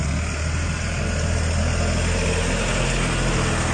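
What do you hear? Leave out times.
Street traffic dominated by the steady low hum of heavy vehicle engines idling close by, a loaded truck and a tractor towing a water tank.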